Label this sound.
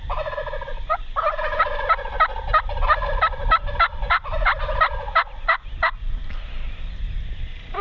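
wild turkey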